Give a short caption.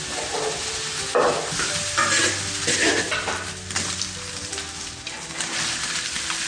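Food being stir-fried in a hot pan.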